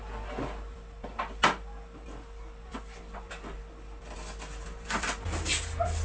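Meat cleaver knocking on a plastic cutting board while chopping a red onion: a few separate sharp knocks. A low steady hum comes in about five seconds in.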